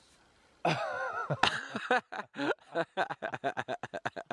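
Laughter: a wavering voiced cry about a second in, then a long run of quick chuckles, about five a second, trailing off near the end.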